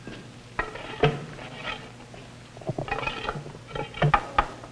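Scattered light knocks and clinks, a few with a brief metallic ring, bunched in the middle and near the end: tools or hardware being handled.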